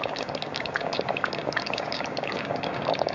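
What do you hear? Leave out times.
Thickened red-wine sauce of a coq au vin simmering in an uncovered stainless steel pot, bubbles breaking the surface in a steady run of small pops.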